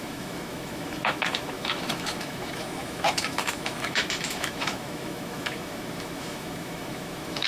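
A monkey rummaging in an open can of nuts: nuts and fingers click and rattle against the can in small clusters of sharp clicks a few seconds apart, the loudest about a second in.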